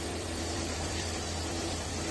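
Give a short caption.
DAS Swiss-type CNC lathe machining a metal part under flood coolant: a steady hiss of coolant spraying over the machine's hum.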